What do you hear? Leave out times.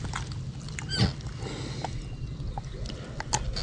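Hands handling a common carp in a mesh landing net: scattered small clicks, rustles and knocks.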